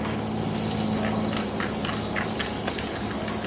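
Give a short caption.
Aerosol spray-paint cans hissing in repeated bursts of varying length as a piece is painted, with a few sharp clicks between bursts.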